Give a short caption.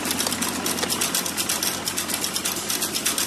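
Garbled sound of a VHS tape played back in rewind search: a steady, rapid, even rattle-like buzz that starts abruptly as the VCR goes into rewind.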